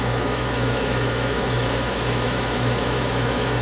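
Airbrush unit running: a steady compressor hum with the even hiss of the airbrush spraying a light mist of food colour.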